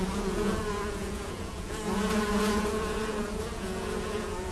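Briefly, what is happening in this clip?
Many bees foraging on corn tassels, buzzing in a continuous hum whose pitch wavers up and down as individual bees pass close.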